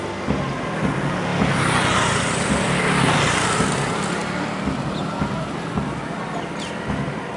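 A motorbike passing close by: engine and tyre noise swell to a peak about three seconds in, then fade away.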